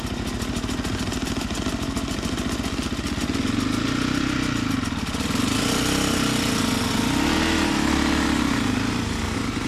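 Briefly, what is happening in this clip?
Enduro dirt bike engine running under way, its revs rising and falling repeatedly as the throttle is worked.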